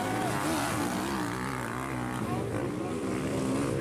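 Several sidecar motocross outfits' motorcycle engines revving hard as they pass through a sandy turn, their overlapping pitches rising and falling with the throttle.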